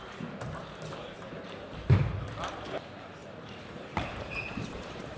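Table tennis ball being hit back and forth in a rally: a string of sharp, irregularly spaced clicks of the ball on the rubber bats and the table, the loudest about two seconds in, in a large hall.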